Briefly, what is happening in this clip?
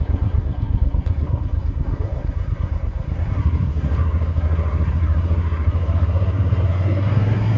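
Suzuki Boulevard M50 motorcycle's 805 cc V-twin engine running as the bike is ridden off.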